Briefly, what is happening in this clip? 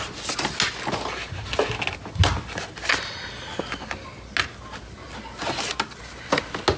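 Scissors snipping out holes in cardboard: an irregular run of short, sharp snips and crisp rustles.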